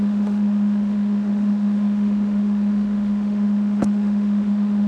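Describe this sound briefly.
Steady machine hum at an even pitch.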